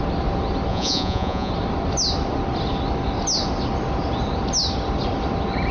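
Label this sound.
bird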